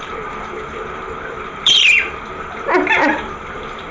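Rainbow lorikeet calling: a short, loud, shrill screech about two seconds in, then a quicker chattering call a second later.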